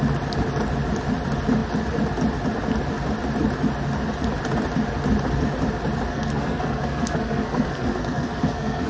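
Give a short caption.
Small boat's outboard motor running steadily.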